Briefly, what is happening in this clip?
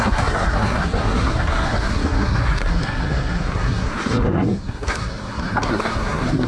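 Mountain bike descending a slippery dirt trail, heard from a camera on the rider: wind rushing over the microphone, tyres on the dirt and the bike rattling.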